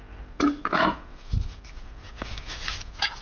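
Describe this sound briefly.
Metal clicks, clinks and scrapes of connecting rods and crankshaft parts being handled by a gloved hand inside the opened bottom end of a hydrolocked engine.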